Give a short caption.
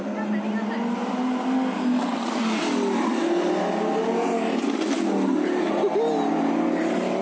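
Lamborghini Huracán V10 engines revving and accelerating as the cars pull away one after another, with the engine pitch rising and falling in several overlapping glides.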